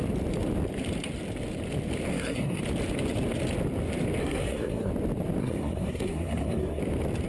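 Downhill mountain bike riding fast over a dirt trail: a loud, steady rumble of wind buffeting the chest-mounted camera's microphone mixed with tyre noise on the ground, with occasional rattles from the bike over bumps.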